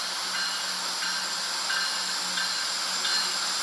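CN freight train rolling past a grade crossing: a steady rushing, hissing noise from the passing train, with a faint grade-crossing bell ringing in an even rhythm of about one stroke every 0.7 seconds.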